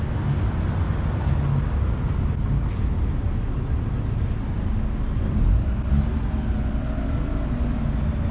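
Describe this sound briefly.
City street traffic: a steady low rumble of passing cars and buses.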